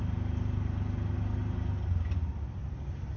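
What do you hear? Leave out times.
Engine of the vehicle being ridden in, running with a steady low hum as it creeps through slow city traffic, with the noise of surrounding cars and motorbikes.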